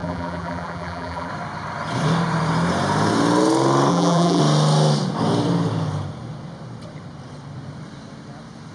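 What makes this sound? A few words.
fire truck siren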